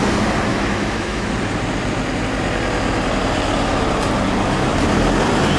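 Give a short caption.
Yamaha Cygnus-X scooter's single-cylinder four-stroke engine idling steadily through a Josho1 Hyper Racing aftermarket exhaust.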